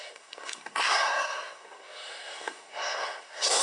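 A person breathing close to the microphone: a long noisy exhale about a second in and a sharp, hissing intake of breath near the end.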